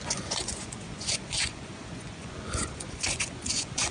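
Foil tape crinkling and crackling faintly as it is pressed and wrapped by hand around bearings: scattered short, irregular crackles.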